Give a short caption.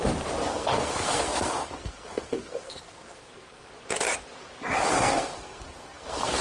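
Handling and movement noises of a caver and his camera: irregular rustles and scrapes.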